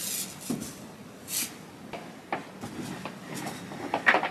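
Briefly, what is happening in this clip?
Paint roller being rolled over a wall: faint, irregular rubbing strokes with a few light knocks.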